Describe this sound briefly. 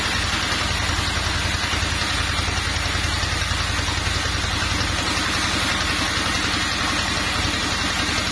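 Sawmill band saw and its drive running steadily, a constant low hum under a broad hiss with no pauses.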